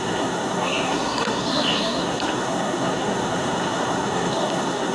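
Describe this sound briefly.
Small birds chirping in short, scattered calls over a steady background hiss.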